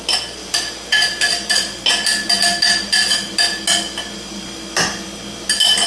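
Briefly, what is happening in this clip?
A spoon scraping and tapping against a glass mixing bowl as batter is scraped out: a long run of quick clinks, each with a brief ringing tone.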